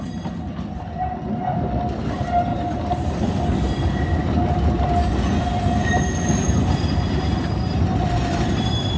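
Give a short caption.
Alishan Forest Railway diesel train passing close by on a curve of its narrow-gauge track. The diesel locomotive's engine runs under the rumble of the cars. The wheels squeal against the curved rails in thin high tones that come and go.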